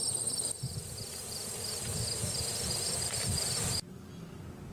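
Crickets chirping in a field: a pulsing chirp about four times a second over a steady high trill. About four seconds in it cuts off suddenly, leaving faint room tone.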